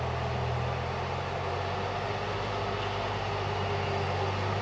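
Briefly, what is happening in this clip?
Lifted 4x4 SUV's engine running at low revs as it crawls over boulders, its pitch shifting up and down with the throttle and growing louder as it approaches.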